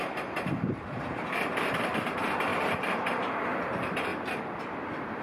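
Empty Koki 104 container flatcars of a freight train rolling slowly past on steel rails. Their wheels make a steady rumbling rattle broken by scattered clicks and knocks.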